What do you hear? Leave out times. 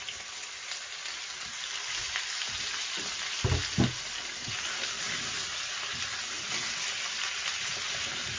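Raw chicken pieces sizzling in hot oil in a nonstick pan with garlic and spring onion.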